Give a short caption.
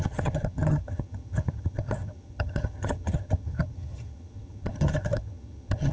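A wooden ear pick scratching and scraping at a microphone's mesh capsule up close, making mock ear-cleaning sounds.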